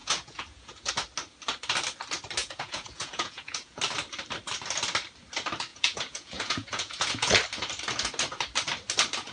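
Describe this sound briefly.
Rain pattering on a greenhouse roof.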